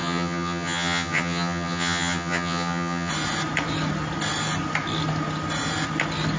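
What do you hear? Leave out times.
Jones & Shipman 1400 surface grinder running with flood coolant, its wheel grinding an A36 steel block on a one-thousandth-inch pass. Steady motor hum and whine, with a hiss and tick repeating in an even rhythm as the table feeds back and forth under the wheel.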